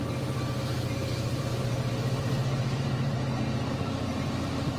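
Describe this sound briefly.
Bilevel passenger train cars rolling past.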